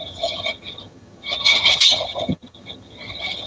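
Crafting mesh ribbon being scrunched and pressed onto a styrofoam form, rustling and scraping in three short bouts. The middle bout is the loudest.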